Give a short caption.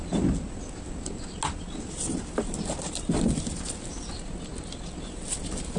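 Sharp clicks and soft taps as pieces of bel (wood apple) pulp are dropped into two glasses of juice.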